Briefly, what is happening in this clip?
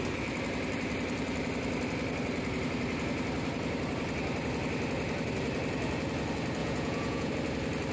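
A train's diesel engine running steadily at idle beside the platform, with a fast, even throb.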